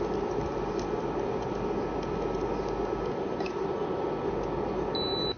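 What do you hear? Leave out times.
Steady rushing kitchen noise from a hob, with a few faint ticks, while a slice of bread toasts in a dry nonstick pan.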